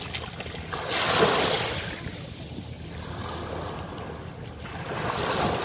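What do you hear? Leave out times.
Small sea waves washing up onto a sandy beach.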